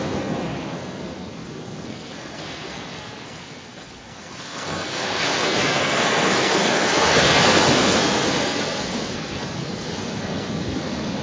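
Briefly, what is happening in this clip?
Small waves breaking and washing up on a sandy beach.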